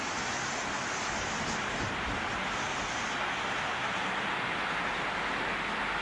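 Violent storm of strong wind and heavy rain: a loud, steady rush of noise, with a couple of slightly louder gusts about two seconds in.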